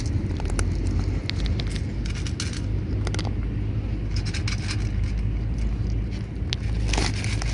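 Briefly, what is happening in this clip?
A cat crunching dry kibble from a stainless steel bowl: runs of small sharp clicks and crackles, bunched in a few spells, over a steady low rumble.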